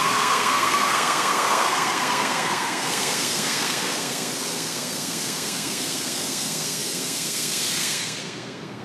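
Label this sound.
hiss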